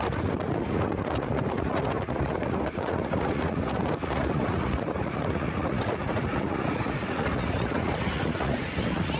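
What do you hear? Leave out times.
Wind rushing over the microphone and road noise of a car travelling at motorway speed, a steady loud rush.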